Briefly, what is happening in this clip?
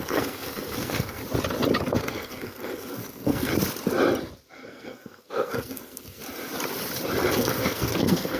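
Honda Tornado dirt bike rolling down a steep, rocky slope, its wheels and suspension knocking and rattling irregularly over loose stones.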